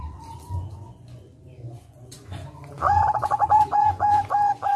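Zebra dove (local perkutut) singing: a quick rolling run of about eight short coo notes, each dipping at its end, beginning about two and a half seconds in.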